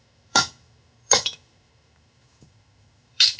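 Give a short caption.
Metal head of a long-handled maul striking a small rock on a concrete paver.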